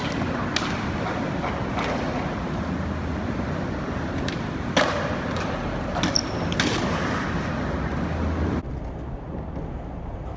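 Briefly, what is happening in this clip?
Skateboard wheels rolling on concrete, with several sharp clacks of the board and trucks hitting the ground and coping.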